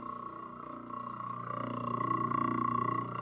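Kitchen sink garbage disposal running, a steady low motor hum that grows somewhat louder about one and a half seconds in.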